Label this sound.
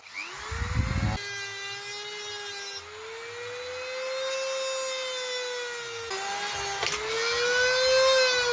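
cutting tool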